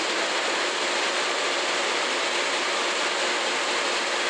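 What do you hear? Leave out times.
Steady, even rushing noise with a few faint constant tones underneath, unchanging throughout, with no distinct clicks, horn or wheel sounds.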